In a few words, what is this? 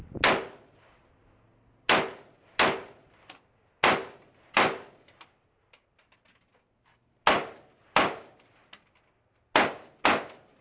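rifle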